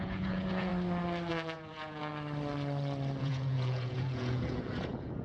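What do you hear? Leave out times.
Single-engine aerobatic propeller plane flying a display.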